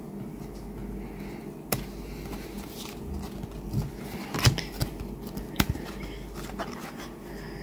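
Tarot cards being handled: faint scattered clicks and soft rubs of card stock as cards are slid off and laid down, with a few sharper snaps spread through.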